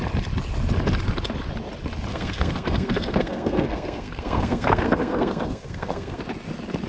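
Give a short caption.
Mountain bike descending a rough dirt singletrack: wind buffeting the microphone over tyre noise on the dirt, with the bike knocking and rattling over bumps and the noise rising and falling with speed.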